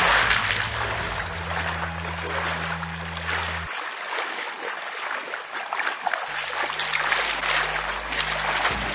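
Lake water splashing around a person standing in it: a large splash about the start, then uneven sloshing as he wades through the shallows.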